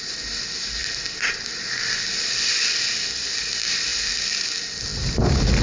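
Overloaded carbon-film resistor sizzling with a high hiss and a few sharp crackles as it smokes and its coating cracks, the hiss slowly growing; about five seconds in it bursts into flame with a sudden loud rush.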